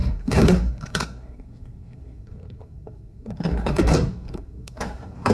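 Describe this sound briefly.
Hard plastic clicking and clattering as an imaging unit is slid into a Lexmark XM1242 printer and seated, in two bursts of rattling clicks.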